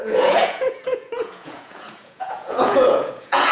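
A man coughing and gagging over a plastic bag in a few short bouts, the loudest and most sudden near the end.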